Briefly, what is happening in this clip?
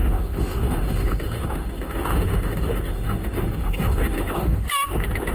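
Steady rumble of gusty wind and choppy water on a small open boat, with wind buffeting the microphone.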